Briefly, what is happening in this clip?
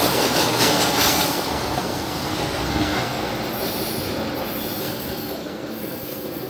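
A São Paulo Metro Line 1 train running past on elevated track.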